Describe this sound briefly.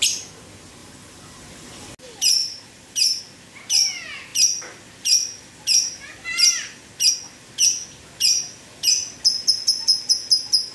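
Male Fischer's lovebird in heavy breeding condition giving its rapid 'ngetik' (typing) call.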